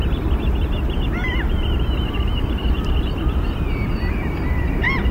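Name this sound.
squeaky toy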